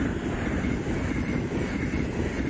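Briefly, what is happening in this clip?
Siemens Desiro Rus (ES1 "Lastochka") electric train passing close at speed: loud rushing wheel-and-rail noise with a faint high whine.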